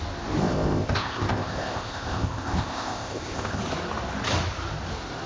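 Skateboard wheels rolling over a concrete bowl, a steady rumble that swells and fades as the board carves the transitions. Sharp clacks break in about a second in and again after four seconds, with the loudest near the end as the board comes back down onto the concrete from an air.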